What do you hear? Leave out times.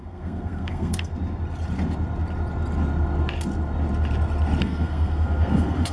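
CSX diesel locomotives running slowly with a steady low engine drone, wheels clicking over rail joints as the train moves.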